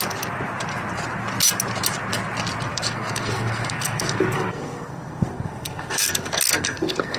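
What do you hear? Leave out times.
Hand socket ratchet clicking in short, irregular runs as it spins bolts down on the rocker shaft of an engine's valve gear. Faint, with a few sharper metal clicks and taps standing out.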